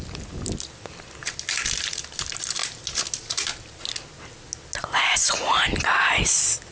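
Close crinkling and clicking as a gummy pizza candy is handled, then a louder, brief stretch of voice about four and a half seconds in.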